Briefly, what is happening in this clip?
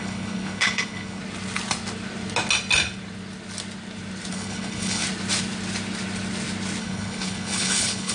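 Cooking in a frying pan: a spatula clinks and scrapes against the pan.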